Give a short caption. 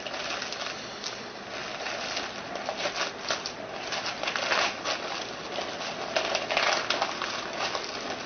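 Plastic shipping bag crinkling and crackling continuously as it is handled and opened by hand, with the parts' inner plastic bag rustling as it is pulled out.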